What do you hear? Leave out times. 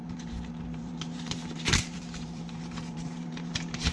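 White paper envelope being torn open and handled by hand: irregular rustling with sharp paper crackles and snaps.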